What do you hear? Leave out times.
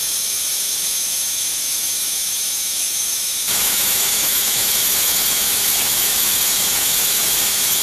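Metal lathe turning a metal tube, the cutting tool taking chips off the spinning workpiece: a loud, steady, high-pitched cutting noise with a few thin steady tones.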